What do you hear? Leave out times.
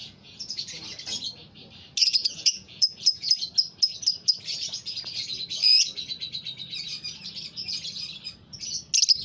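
Caged Fischer's lovebird chattering.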